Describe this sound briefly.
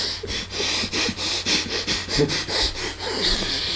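People laughing breathlessly, almost without voice.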